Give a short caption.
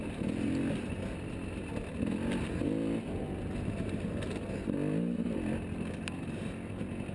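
Dirt bike engine running under load, its pitch rising and falling again and again as the throttle opens and closes through gear changes on rough trail.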